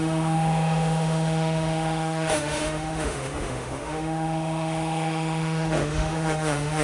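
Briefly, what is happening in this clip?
Battery-powered string trimmer motor whining steadily, its pitch sagging and climbing back again and again as the trigger is released and squeezed. Each release lets the auto-feed head pay out more line. Short sharp ticks from the spinning line striking the edging.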